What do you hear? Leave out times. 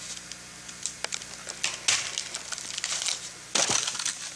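Footsteps through crusted snow, dry grass and brush, with twigs and sticks cracking underfoot. The cracks and crunches come at uneven intervals.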